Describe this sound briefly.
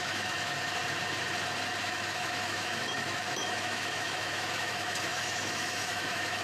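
Steady machine hum with a constant whine.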